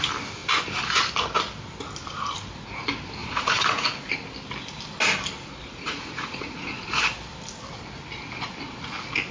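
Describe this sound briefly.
A person chewing food.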